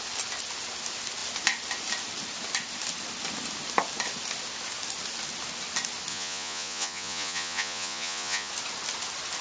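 Steady rain falling and dripping, an even hiss scattered with small patters of drops. A single knock comes about three and a half seconds in.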